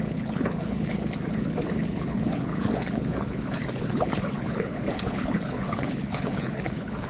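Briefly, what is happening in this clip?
Swamp buffaloes tearing and chewing floating kumpai batu grass in water, a steady run of small crunching and rustling clicks with water sloshing around their heads, over wind noise on the microphone and a steady low hum.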